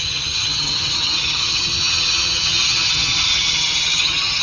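Small quadcopter's brushed motors and propellers whining steadily in flight, the pitch shifting near the end as it is caught by hand. A brief low rumble about two seconds in.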